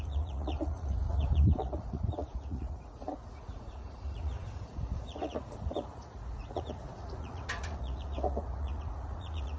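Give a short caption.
Hens clucking as they forage, with small chicks peeping in quick, continual runs of short high chirps.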